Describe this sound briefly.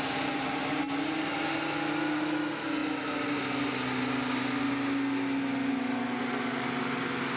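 Small hovercraft's engine and ducted thrust fan running at speed, a steady loud drone.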